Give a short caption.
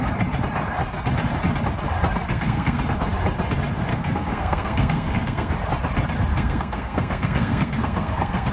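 Passing train's wheels rumbling and knocking on the rails in a steady, unbroken clatter.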